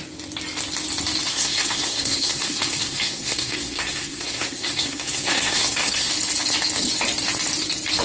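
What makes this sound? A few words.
frying oil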